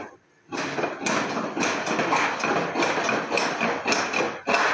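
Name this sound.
hammer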